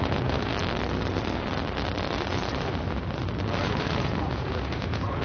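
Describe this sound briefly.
Soyuz rocket engines during ascent, about half a minute after liftoff: a steady deep roar with sharp crackling pops through it.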